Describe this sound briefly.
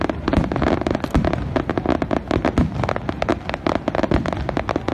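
Fireworks display: a dense, continuous barrage of bangs and crackles from bursting aerial shells.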